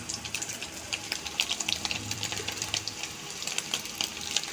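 Paneer cubes frying in oil in a wok: faint, irregular crackling and popping of the hot oil.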